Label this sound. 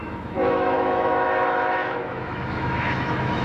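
freight train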